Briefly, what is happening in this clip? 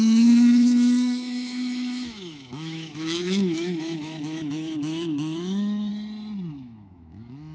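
Losi 5IVE-T 1/5-scale RC truck's two-stroke gas engine running, its pitch rising and falling with the throttle.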